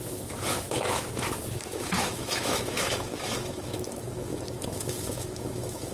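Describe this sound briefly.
Irregular clicks and light taps as chopped broccoli is added to a pan of soup.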